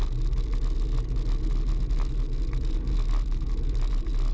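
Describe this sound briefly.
Steady low rumble of wind buffeting the microphone of a camera riding on a moving bicycle, mixed with road noise from the tyres.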